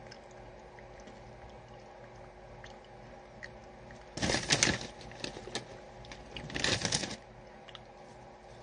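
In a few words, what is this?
snack bag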